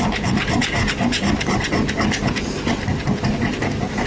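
A coin scratching the coating off a scratch-off lottery ticket, in quick, faint, repeated strokes.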